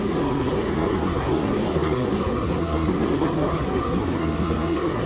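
Excavator's diesel engine running steadily under load, with a constant hum held at one pitch.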